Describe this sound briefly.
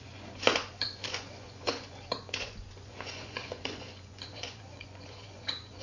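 Close-miked eating: chewing and biting with many short, wet mouth clicks, including bites into a crisp cucumber slice. A steady low hum runs underneath.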